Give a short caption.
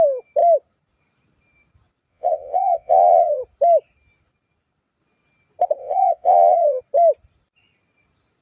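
Spotted dove (tekukur) singing vigorously.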